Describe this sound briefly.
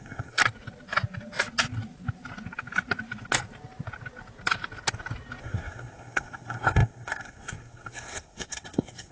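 Plastic pieces of a Ravensburger 3D puzzle ball clicking and tapping as they are handled and pressed into place, in irregular sharp clicks with soft low bumps of the shell being handled.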